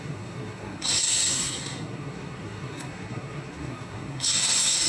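The 12 V DC motor of an RWP 25DC submersible pump, fed straight from a battery, whirring briefly twice with its plastic impeller spinning in air: once about a second in for about a second, and again near the end. The motor runs, showing it works again after repair.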